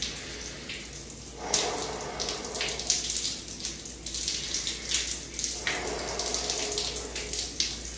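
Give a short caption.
Cold shower running.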